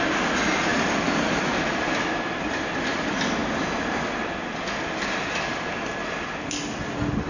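A train running past on the rails, its rushing noise slowly fading, with a faint steady high squeal early on. Wind buffets the microphone in the last two seconds.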